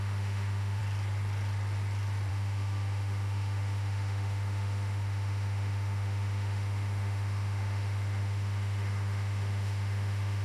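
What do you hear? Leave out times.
Steady low electrical hum from running aquarium equipment, with a soft, even hiss of circulating water beneath it.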